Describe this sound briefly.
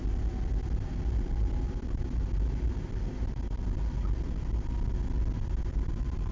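Jet cabin noise of a DC-9-51 on its takeoff roll, heard from the forward cabin. The rear-mounted Pratt & Whitney JT8D turbofans go up to takeoff power and the airliner accelerates down the runway.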